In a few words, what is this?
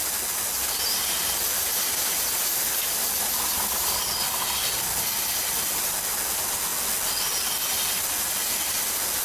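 pencil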